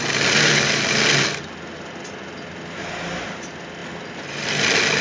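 Sewing machine stitching denim jeans in two runs. The first lasts about a second and a half from the start and the second begins near the end, with a quieter steady running sound between them.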